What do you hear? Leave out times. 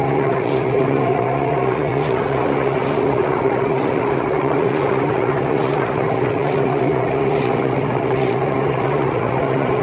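Boat motor running steadily at a constant pitch, loud and close, with a faint regular ticking on top.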